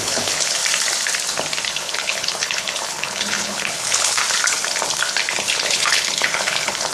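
Batter-coated chicken pieces deep-frying in hot oil in a kadai: a steady sizzle full of small crackles. It cuts off suddenly near the end.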